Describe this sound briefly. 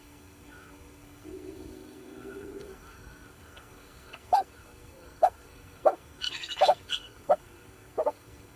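A bird calling over and over.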